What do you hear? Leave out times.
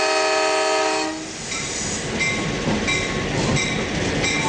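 EMD FL9 diesel locomotive's multi-chime air horn sounding a series of blasts from the cab.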